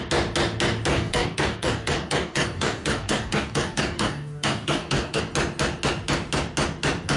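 Hammer blows on a steel socket used as a drift, driving an old wheel bearing out of a Yamaha Kodiak/Grizzly ATV rear knuckle. The strikes are rapid and steady, about four a second, with a brief pause about two-thirds of the way in.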